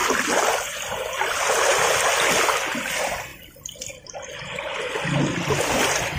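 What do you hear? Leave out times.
Small waves washing up over the sand at the shoreline and drawing back, a hiss that swells and fades with two brief lulls.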